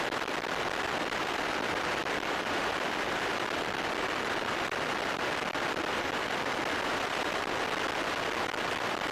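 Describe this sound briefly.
Steady rushing noise of a Hanuman ultralight aircraft in flight, its engine, propeller and the airflow mixed together as picked up by a camera mounted on the aircraft.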